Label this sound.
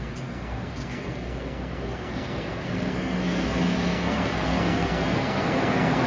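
traffic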